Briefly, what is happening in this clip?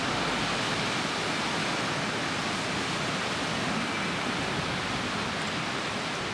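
Heavy surf breaking along the shore: a loud, steady rush of water noise.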